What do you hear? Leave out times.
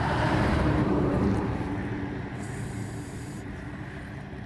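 A road vehicle passing close by.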